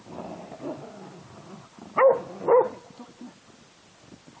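A dog barks twice, about half a second apart, a couple of seconds in.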